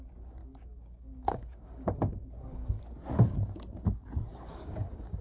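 Cardboard box being cut open and unpacked: a blade slitting packing tape, then the box flaps scraping and knocking, with several sharp clicks.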